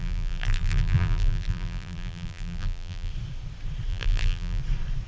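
Wind rumbling on the microphone, with a few sharp clicks and scrapes from ski boots and rappel gear against snow and rock during an abseil.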